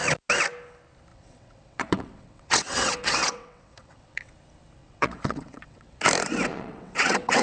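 Cordless impact wrench with a 19 mm socket spinning lug nuts off a spare-tire mount. It runs in several short bursts, its whine rising and falling with each one.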